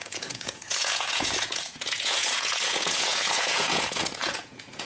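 Foil wrapper of a Panini Prizm Fast Break trading-card pack crinkling as it is pulled from the box and worked open by hand, loudest in the middle and dying away near the end.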